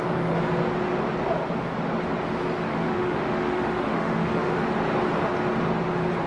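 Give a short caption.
Steady machine noise: a constant rumble with a low hum of a few steady tones, level throughout.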